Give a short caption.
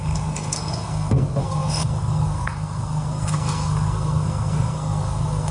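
Small metal parts, an aluminium cylinder and copper wire, handled on a wooden table.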